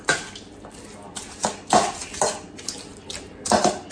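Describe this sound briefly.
Metal spoon clinking against a stainless steel mixing bowl while sliced roast beef and red onion are tossed together.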